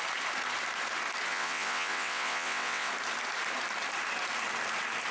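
Applause from a large audience: many hands clapping together in a dense, steady patter that starts to die away at the very end.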